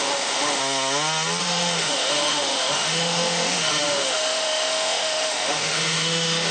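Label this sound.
chainsaw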